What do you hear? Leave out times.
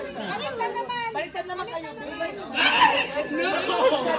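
Several people talking and calling out over each other in lively group chatter.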